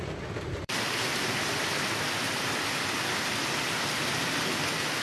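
A low rumble heard inside a car; then, after an abrupt cut about half a second in, a steady, dense hiss of heavy rain pouring down.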